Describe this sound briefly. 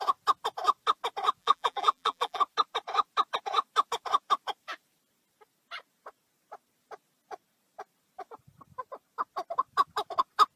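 Partridge (Alectoris, 'keklik') calling.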